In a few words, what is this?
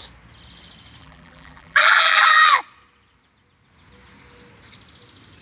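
kiai shout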